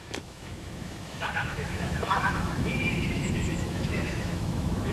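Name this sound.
loudspeaker announcement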